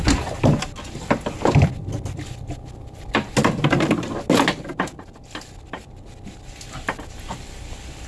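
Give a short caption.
Irregular knocks and thumps against a wooden boat's deck while a caught spotted scat is held down and unhooked.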